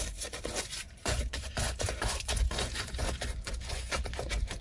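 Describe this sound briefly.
Reflectix foil bubble insulation crinkling and crackling as a cut panel is pressed and worked into a car door's window frame for a test fit, in irregular crackles throughout.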